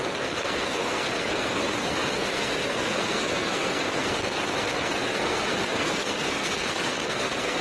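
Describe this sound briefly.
Steady rush of wind over the camera microphone on a fast road-bike descent.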